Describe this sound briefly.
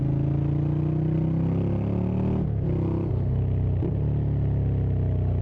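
Ducati Scrambler 800's air-cooled L-twin engine under way, pulling up through the gears: the pitch climbs and drops sharply at each of several gear changes.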